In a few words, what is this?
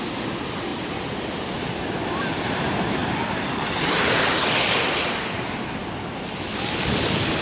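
ocean waves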